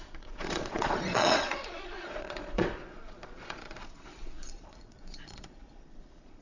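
Light metallic jingling and several sharp knocks and clatters, the loudest about a second in.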